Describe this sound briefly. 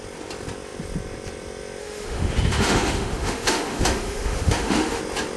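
Sheep being handled through a metal sheep weighing and drafting crate: irregular knocks and rattles of the crate and its gates.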